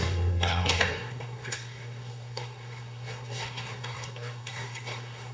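Small metallic clicks and scrapes as a steel bolt is fitted by hand into the holes of a steel bench-grinder tool-rest bracket and threaded in. A steady low hum underneath stops about a second in.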